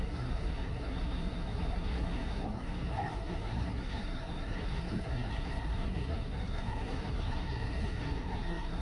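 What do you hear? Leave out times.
JR West 223 series 2000 electric train running at speed through a tunnel, heard from just behind the driver's cab: a loud, steady rumble of wheels on rail with faint steady tones above it.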